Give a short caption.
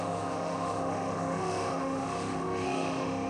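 Race jet boats running fast on the river, their engines a loud, steady drone.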